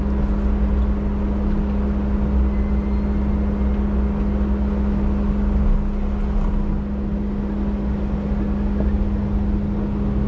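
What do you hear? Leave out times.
Off-road vehicle's engine running at a steady speed with a constant low hum and rumble, plus a few short knocks and rattles as it drives over rough trail.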